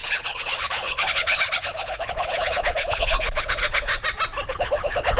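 Nestlings begging: a fast, unbroken run of high chirps, several a second, with a lower-pitched series of calls joining about a second in and fading near the end.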